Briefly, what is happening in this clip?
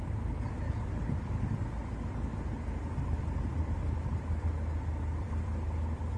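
Narrowboat's diesel engine running under way, a steady deep drone with a fainter higher hum.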